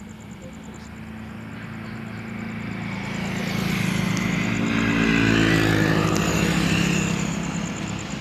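A motor vehicle passing on a highway: engine and tyre noise builds for a few seconds, is loudest about five and a half seconds in, then fades as it goes by.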